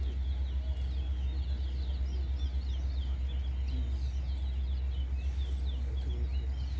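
Caged competition songbirds singing: a quick stream of short, high chirping notes, one after another. A steady low rumble runs underneath.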